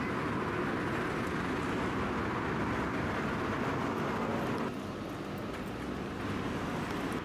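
Steady road traffic noise from passing cars, cutting off abruptly about five seconds in to a quieter outdoor background.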